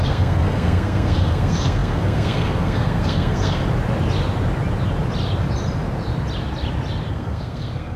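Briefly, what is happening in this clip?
Outdoor ambience.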